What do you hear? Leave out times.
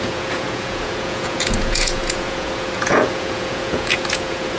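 Plastic toy building bricks clicking and rattling as they are picked up and pressed together.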